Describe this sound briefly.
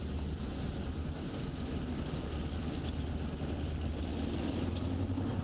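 Freight train's diesel-electric locomotives approaching from a tunnel and passing close by, engines running steadily as the train coasts slowly downgrade, growing louder as they draw level.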